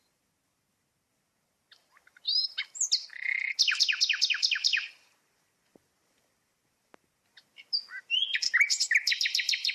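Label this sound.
bird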